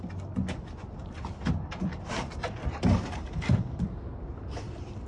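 Yellow Labrador sniffing and snuffling at a small object in short, repeated bursts, mixed with light clicks and taps.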